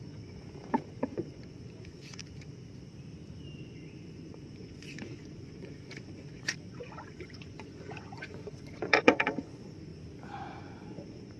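Handling noise from baiting a fishing hook with peeled shrimp aboard a small boat: scattered light clicks and knocks, with a quick cluster of louder knocks about nine seconds in, over a faint steady high hiss.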